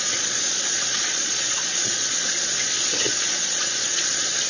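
Kitchen faucet running steadily into the sink while hands are rinsed under it.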